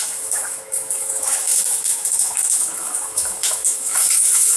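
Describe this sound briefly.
Chopped onions sizzling and crackling in hot oil in a kadai as handfuls are dropped in, the sizzle growing louder as more onion goes in.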